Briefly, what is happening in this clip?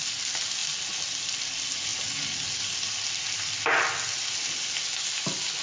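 Chopped onions sizzling in a frying pan while a wooden spatula stirs them, scraping and tapping on the pan. A few sharp knocks stand out.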